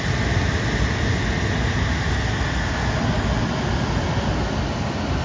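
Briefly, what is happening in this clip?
A single-engine F-35A Lightning II's Pratt & Whitney F135 turbofan running on the ground, a steady rushing noise with a high whine.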